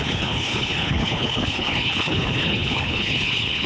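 Mi-17 helicopter running on the ground with its rotors turning: a steady high turbine whine over a rapid, continuous low rotor chop.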